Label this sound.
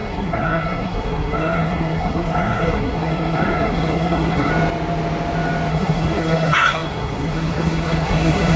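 train warning signal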